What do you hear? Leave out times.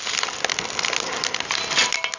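Dry grass tinder bundle catching fire.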